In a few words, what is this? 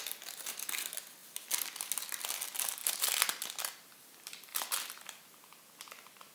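paper bag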